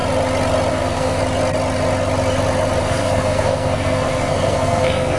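Crawler piling rig with its vibro hammer on the casing, running steadily: a constant engine drone with a steady hum and a fast, even low rumble.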